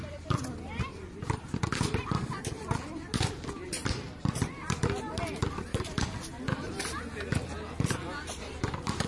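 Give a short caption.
Volleyballs being struck by hand and bouncing on the hard dirt court: frequent sharp hits and bounces at an irregular pace, with indistinct voices of players underneath.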